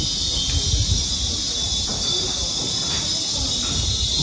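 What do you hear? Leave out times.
Many small cast-iron Nanbu wind chimes (furin) hanging from the temple eaves, tinkling now and then in the breeze over a steady high insect drone.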